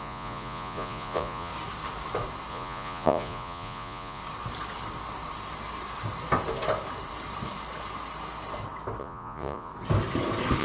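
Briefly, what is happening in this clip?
Kitchen tap running into a sink while something is rinsed by hand, with scattered knocks and clinks against the sink.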